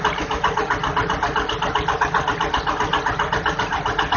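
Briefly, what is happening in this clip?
Engine of a small boat running steadily while the boat is under way.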